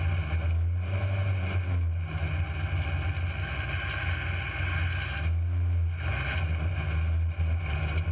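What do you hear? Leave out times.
Mini stock race car's four-cylinder engine running hard under racing load, heard from inside the car.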